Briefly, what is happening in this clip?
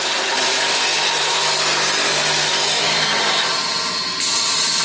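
Automatic wood-shaping lathe running and cutting a wooden rod, a loud steady machining noise.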